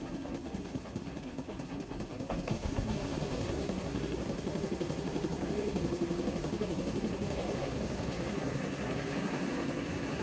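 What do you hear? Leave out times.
A mobile rice mill's engine running, first at idle with rapid even pulses.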